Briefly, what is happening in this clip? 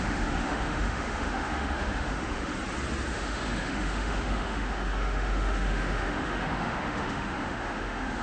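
Street traffic.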